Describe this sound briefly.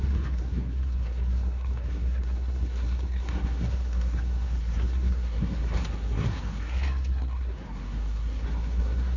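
UAZ off-road vehicle's engine running steadily under load, heard inside the cabin, as it climbs a rough dirt track.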